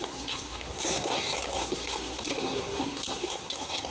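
Irregular clicks and clinks of metal tongs and chopsticks against clam shells and the grill grate, mixed with chewing.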